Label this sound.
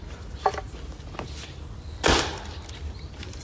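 axe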